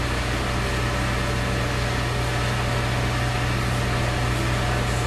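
Steady low hum of background room noise, unchanging throughout.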